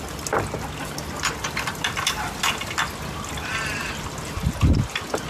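Water trickling into an aquaponics fish tank, with a faint low hum, a few sharp clicks and knocks, and a dull thump about four and a half seconds in.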